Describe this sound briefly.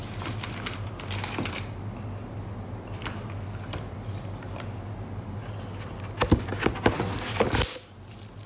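Cardboard shipping box being opened and rummaged through by hand: irregular rustling, scraping and sharp clicks of cardboard flaps and packing, over a steady low hum.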